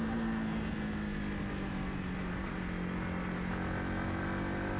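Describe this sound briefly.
Yamaha MT-15 V2's single-cylinder engine running under way.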